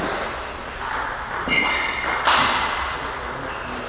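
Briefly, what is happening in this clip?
Table tennis ball clicking off the bats and the table in short rallies, with quiet pauses between points.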